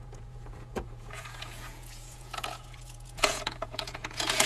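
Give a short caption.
Hands handling electrical wire and small parts inside a wooden cabinet: scattered light clicks and taps.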